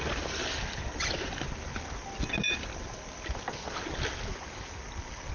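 Water lapping against a small boat's hull, with a low wind rumble on the microphone. Scattered clicks and knocks run through it, the loudest a sharp knock about two seconds in.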